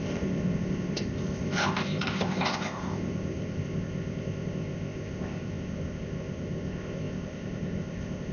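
Ground spices sizzling in hot ghee in a large steel pot, with a few scrapes and knocks of a metal spatula against the pot about one and a half to two and a half seconds in. A steady low hum runs underneath.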